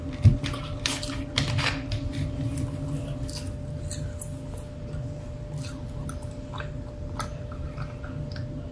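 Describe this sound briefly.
A person chewing food with the mouth close to the microphone: scattered small wet clicks and smacks.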